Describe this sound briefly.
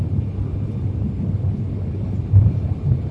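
Jet airliner cabin noise on descent: the steady low rumble of the engines and airflow heard from a window seat, with a low hum and uneven swells in level.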